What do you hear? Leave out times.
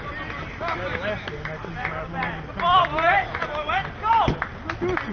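Voices of players and coaches calling out across an open softball field, scattered and mostly distant.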